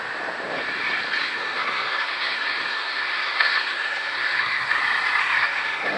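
Longboard wheels rolling fast over asphalt: a steady rolling noise, with wind on the microphone.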